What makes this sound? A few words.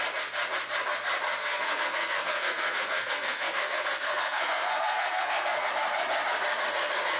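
sandpaper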